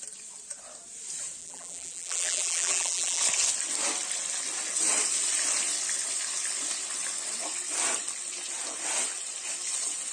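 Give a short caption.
Small whole fish sizzling in hot oil in a wok.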